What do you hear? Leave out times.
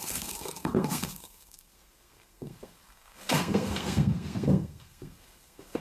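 Crushed ice added to a tall glass in several separate loads, falling onto the drink with a crunchy clatter.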